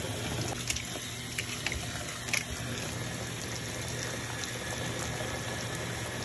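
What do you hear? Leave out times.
Water jetting into a top-loading washing machine's tub onto foamy suds.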